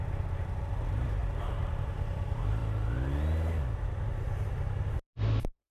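Motorcycle engine running at low speed, mixed with low wind and road rumble on the rider's camera microphone. It revs up with a rising whine about two and a half seconds in, then the sound cuts off suddenly near the end.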